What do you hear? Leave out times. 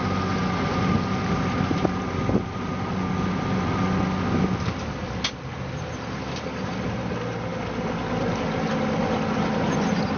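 Small motorboat engine running steadily, with wind and water noise.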